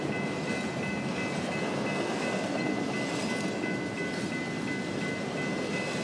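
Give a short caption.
Freight train cars rolling past, wheels clicking over the rail joints in a steady rhythm.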